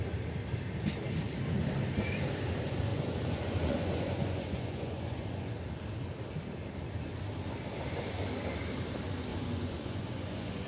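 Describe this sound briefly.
ER9T electric multiple unit passing close by along a station platform.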